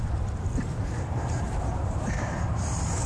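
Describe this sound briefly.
A sheet-wrapped body being dragged over grass: fabric rustling and scuffing.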